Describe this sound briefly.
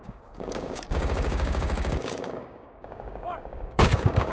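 Machine-gun fire.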